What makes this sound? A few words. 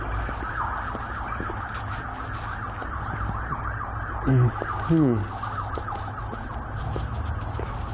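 siren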